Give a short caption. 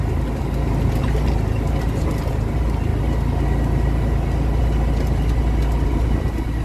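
Truck engine running steadily while the truck drives along a dirt road, heard from inside the cab.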